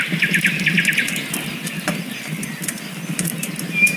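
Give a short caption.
Wood fire crackling, with scattered sharp pops.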